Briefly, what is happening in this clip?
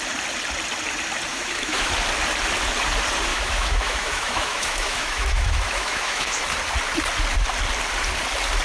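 Steady rushing noise of a nearby stream.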